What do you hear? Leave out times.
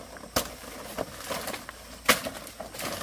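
Leaves rustling with irregular sharp snaps, as dong leaves are picked and their stems broken off by hand in undergrowth.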